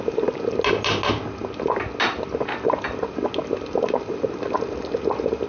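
Tomato sauce stew boiling in an open cooking pot, bubbles popping irregularly with a few louder pops between about a half and two seconds in.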